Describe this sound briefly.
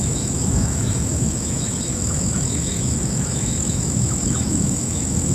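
Steady night chorus of crickets and other insects.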